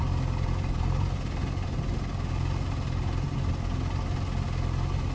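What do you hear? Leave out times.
Diesel engines running steadily.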